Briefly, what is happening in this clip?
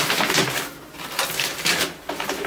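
Self-adhesive wallpaper rustling and crinkling as it is peeled from its backing and smoothed onto the wall by hand, in a series of separate rustles.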